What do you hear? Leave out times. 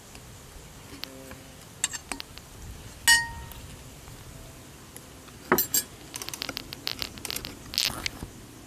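Tableware clinking.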